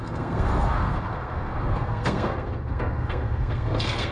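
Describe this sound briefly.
Truck diesel engine idling steadily, with a rapid run of sharp metallic clicks and scattered clanks from the tow straps, wheel-lift hardware and chains being fastened.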